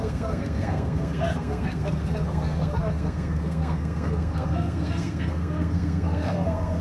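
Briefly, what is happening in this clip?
Leyland Panther single-deck bus's engine pulling on the road, heard from inside the saloon.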